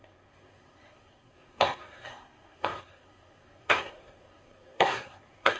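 A steel spoon knocking and scraping as it pushes diced tomatoes off a paper plate into a stainless-steel mixer jar: about six sharp taps, starting about one and a half seconds in.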